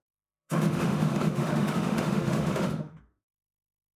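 Dice rolled in the bowl of an automatic dice roller: a loud mechanical rattle and whir starts about a second in, runs for a little over two seconds, then dies away as the dice settle.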